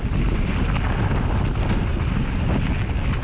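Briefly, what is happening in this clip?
Steady wind rumble on a camera microphone carried by a moving mountain bike, with the tyres rolling over a dirt and gravel track.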